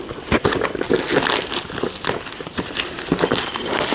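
Plastic wrap being peeled off a cardboard product box, crinkling and crackling irregularly, with a sharp click about four seconds in.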